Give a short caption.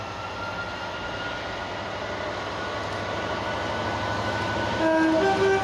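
GB Railfreight Class 66 diesel-electric locomotive approaching and passing, its engine growing steadily louder.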